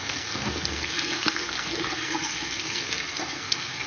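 Water running steadily from a bathroom sink tap, splashing into the basin and over a young monkey being washed under the stream.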